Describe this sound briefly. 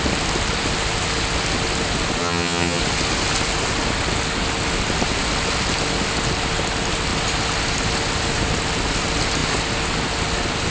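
Steady rush of wind and moving sea water, with a constant hum underneath.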